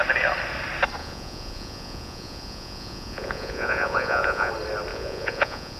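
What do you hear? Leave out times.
Railroad radio chatter heard over a scanner.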